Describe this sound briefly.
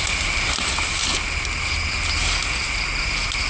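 Steady high-pitched chorus of night insects, with scattered sharp clicks and knocks from a fishing rod and reel being handled.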